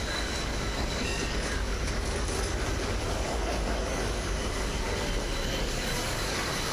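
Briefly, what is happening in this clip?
A rail vehicle running close by: a steady low rumble with a faint, even whine above it.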